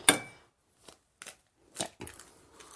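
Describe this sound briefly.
A hen's egg cracked against the rim of a stainless steel bowl.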